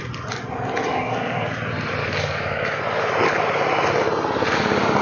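Motor vehicle engine noise from passing traffic, steady and growing gradually louder.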